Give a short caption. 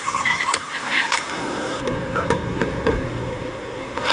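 Sharp irregular clicks and taps, a dozen or more, from a soldering iron and a TV power-supply circuit board being handled while a MOSFET is desoldered.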